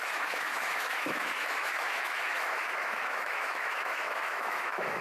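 Audience in a lecture hall applauding steadily.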